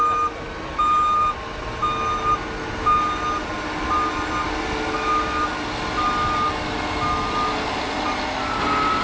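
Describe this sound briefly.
Large tractor engine running under load while pulling a cultivator.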